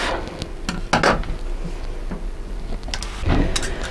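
Scissors snipping off the thread ends: a single short sharp snip about a second in, followed by a few light knocks on a wooden tabletop near the end.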